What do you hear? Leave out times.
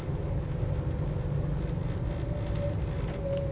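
Car driving slowly through city traffic: a steady low rumble of engine and road, with a faint engine hum that drifts up and down in pitch.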